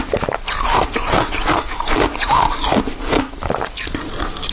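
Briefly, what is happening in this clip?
Close-miked crunching and chewing of a block of frozen slushy ice: a continuous run of rapid, crisp crunches as it is bitten and chewed.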